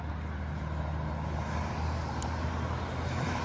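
Steady low outdoor rumble, with one brief high click near the end.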